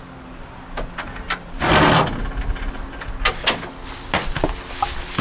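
A door being unlatched and swung open: a few clicks of the handle and latch, a louder rush of noise about one and a half seconds in, then scattered knocks and clicks.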